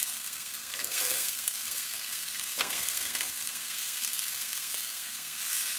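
Chopped onion and garlic sizzling in olive oil in a nonstick wok, stirred with a wooden spatula; the steady hiss swells in waves with the stirring strokes.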